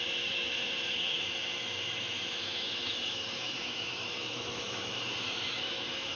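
Steady airy rush with a low hum from a workshop machine running continuously.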